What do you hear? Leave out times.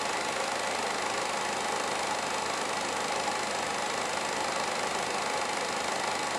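Home-movie film projector running: a steady, unchanging mechanical whir and drone from its motor and film drive.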